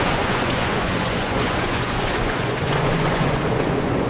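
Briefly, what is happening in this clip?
Small ocean waves breaking and washing up over wet sand.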